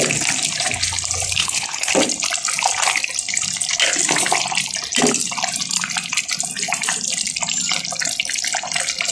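Thick chicken curry simmering and bubbling in a metal pot while a spoon stirs through it. There is a steady wet hiss, with small clicks and a few sharper knocks of the spoon against the pot.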